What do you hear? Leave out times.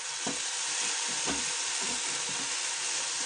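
Sabudana khichdi frying in a nonstick pan with a steady sizzle while a wooden spatula stirs and roasts it, knocking and scraping irregularly against the pan.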